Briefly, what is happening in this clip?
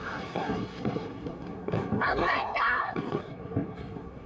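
Fireworks going off around the neighbourhood: scattered sharp pops and cracks.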